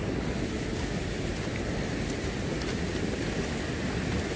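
Steady low rumble of wind on the microphone over small waves washing onto a pebble shore.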